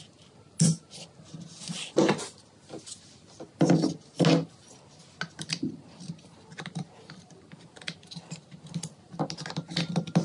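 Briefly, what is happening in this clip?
Irregular clicks and clacks of small metal gun parts as an MP5 trigger group is handled and fitted into its housing. There are a few louder knocks among them and quiet gaps between.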